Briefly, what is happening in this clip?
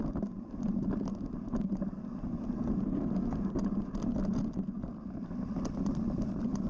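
Mountain bike descending a rough dirt trail at speed: a continuous rush of wind and tyre noise, with many knocks and rattles as the bike goes over roots and stones.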